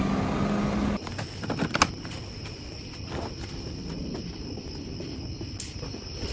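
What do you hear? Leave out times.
Honda Gold Wing GL1800 flat-six engine running on the road.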